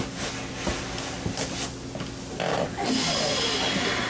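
A person's effortful breathing while straining into a crane pose: a few soft taps, a sharp breath about two and a half seconds in, then a long hissing exhale.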